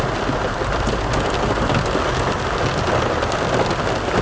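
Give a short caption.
A steady hiss inside a car cabin, with a few short, sharp clicks of a metal fork against a plastic takeaway container during eating.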